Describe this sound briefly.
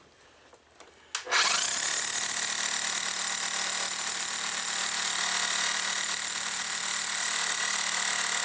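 Corded electric hammer drill with a masonry bit boring into a concrete floor.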